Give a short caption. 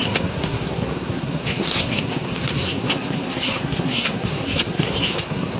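Crochet hook working yarn: soft, irregular scratching swishes and light ticks as stitches are hooked and pulled through.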